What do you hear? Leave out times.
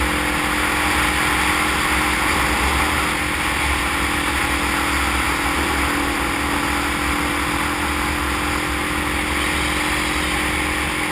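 Motorcycle engine running steadily at cruising speed, with a continuous rush of wind and road noise.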